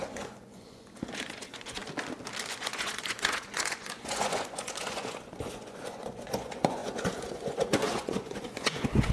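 Plastic packaging crinkling and crackling as it is handled and packed back into a cardboard box, with a dull thump near the end.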